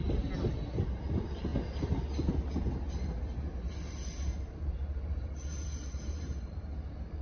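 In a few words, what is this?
train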